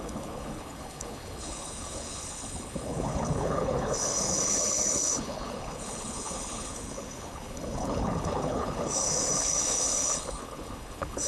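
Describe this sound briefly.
Scuba diver breathing through a regulator underwater.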